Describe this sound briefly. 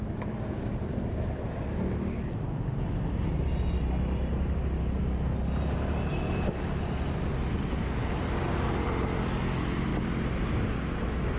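Yamaha 125 cc scooter engine pulling away from a stop and accelerating, with a low rushing rumble that grows louder as speed builds, and traffic around it.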